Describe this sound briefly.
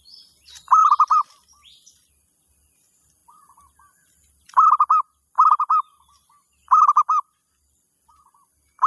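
Zebra dove (perkutut) cooing.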